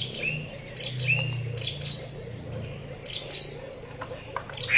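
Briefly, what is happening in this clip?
Small birds chirping and calling, many short high chirps and quick falling calls in irregular runs throughout.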